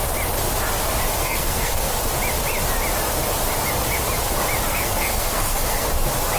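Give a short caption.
Waterfowl calling: many short calls scattered through the whole stretch, over a steady background of noise and low rumble.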